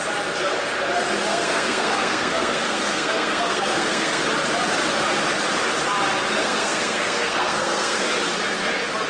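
Indistinct chatter of many people talking at once in a crowded room, at an even level throughout with no single voice standing out.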